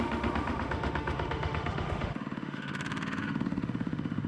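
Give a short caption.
Kubota ZT155 power tiller's single-cylinder diesel engine running with a rapid, steady chug.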